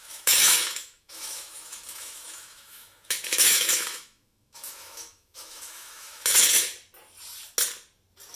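Loose plastic keycaps from a Monterey K101 keyboard clattering against each other and the wooden tabletop as a hand sweeps and scoops them together, in several separate bursts of rattling.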